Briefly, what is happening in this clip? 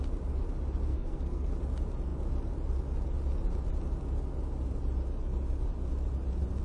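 Steady low road rumble of a car driving at highway speed, heard from inside the cabin: tyre and engine noise with no sudden events.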